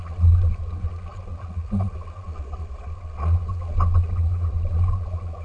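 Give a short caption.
Water rushing and splashing along the hulls of a small sailing trimaran under way, over a low rumble. A few louder surges and splashes stand out.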